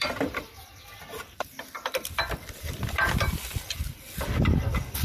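Scattered metal clicks and clinks of pliers working the nuts on a chaff cutter's feed-roller gearing, checking them for looseness. Two louder low sounds come near the end.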